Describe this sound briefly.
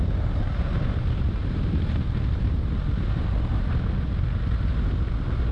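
Motorcycle riding at speed: heavy wind rush buffeting the helmet-mounted microphone over the BMW F800 GS's parallel-twin engine.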